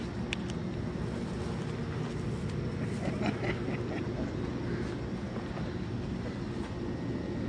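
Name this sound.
hum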